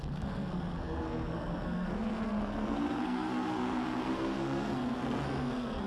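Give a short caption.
Car engine heard from inside the cabin at track speed: held at high revs.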